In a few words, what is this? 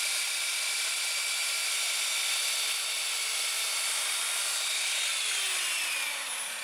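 mitre saw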